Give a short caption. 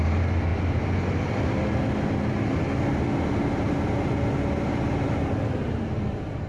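2002 Scania P114 380 hp truck's 11-litre inline-six diesel being revved.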